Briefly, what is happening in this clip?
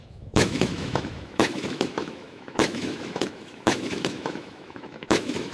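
A 36-shot consumer firework cake firing.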